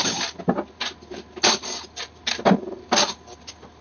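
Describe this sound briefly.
Irregular clicks, knocks and clatter of hand tools and metal electric-motor parts being picked up, handled and set down on a metal-topped workbench, sometimes in quick runs.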